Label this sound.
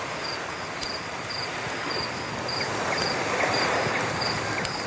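cricket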